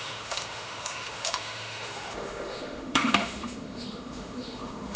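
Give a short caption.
A metal ladle stirs leafy greens in a large metal cooking pot, clinking against the pot again and again.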